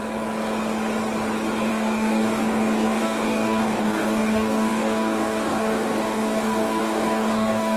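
A steady low hum with a hiss over it, unchanging in pitch and level.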